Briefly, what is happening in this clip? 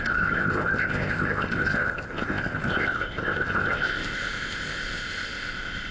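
Scuba breathing heard underwater.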